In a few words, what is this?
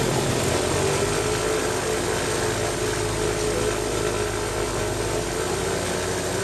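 aircraft engine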